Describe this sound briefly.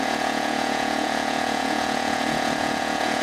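New HDX F 2.6 BMS four-stroke outboard motor running steadily with its leg in a test barrel of water, the note holding even throughout.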